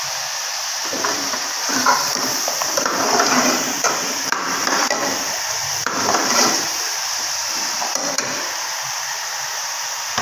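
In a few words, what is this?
cooking pot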